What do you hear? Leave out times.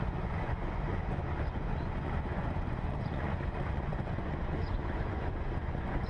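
Steady low rumble of a car driving at walking pace, heard through a microphone mounted outside on the hood, with faint high chirps here and there.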